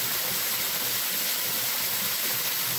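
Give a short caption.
Small waterfall pouring over a rock ledge into a shallow pool.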